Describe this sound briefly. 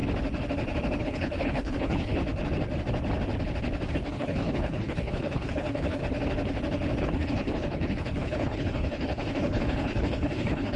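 Talyllyn Railway's narrow-gauge steam locomotive No.3 'Sir Haydn' running along the line, heard from its cab: a steady rumble of the engine working and wheels on rail, with a faint steady hum beneath.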